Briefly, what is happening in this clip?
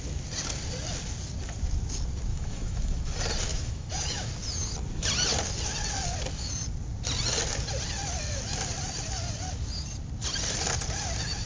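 Radio-controlled rock crawler climbing over boulders: its small electric drive whirs in short spurts while the tyres and chassis scrape, click and knock against the rock.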